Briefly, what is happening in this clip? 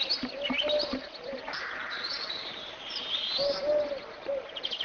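Several birds chirping and calling, a steady run of short chirps, trills and whistled notes, with some lower calls now and then.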